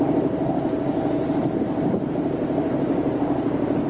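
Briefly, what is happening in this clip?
Tour boat's engine running steadily: an even drone with a held steady tone above it.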